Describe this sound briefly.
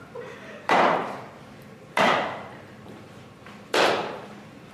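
Stage-combat prop swords striking each other.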